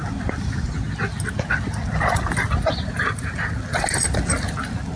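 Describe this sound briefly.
Two dogs play-wrestling, with panting, whines and short grunting vocal noises over a steady low rumble.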